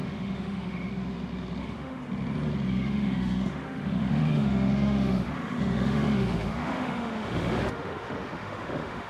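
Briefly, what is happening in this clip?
Heavy diesel dump truck running.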